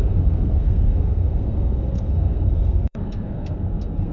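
Steady road noise of a car driving, heard from inside the cabin: a low rumble of tyres and engine. It cuts out for an instant about three seconds in.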